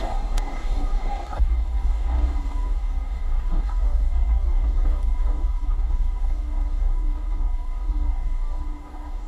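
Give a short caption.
Jeep driving over a dirt off-road course, heard from a camera mounted low on the outside near the front wheel.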